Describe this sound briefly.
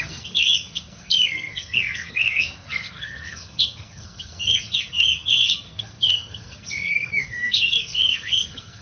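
Black-and-crimson oriole (kepodang dada merah) calling: a busy, almost unbroken run of short harsh squawks and chirps, with a few short whistled notes mixed in.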